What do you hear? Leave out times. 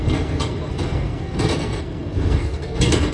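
Inside a single-deck bus on the move: steady low engine and road rumble, with frequent irregular rattles and knocks from the body and fittings.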